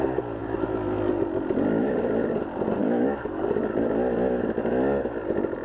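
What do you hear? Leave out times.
KTM 250 two-stroke dirt bike engine revving up and down as the bike is ridden along a rough forest trail, with knocks and rattles from the bike over the ground.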